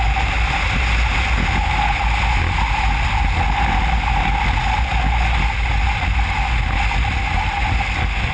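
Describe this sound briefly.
Motorcycle cruising at steady road speed, heard through a camera mounted on the bike: constant wind rush on the microphone over the engine and tyre noise.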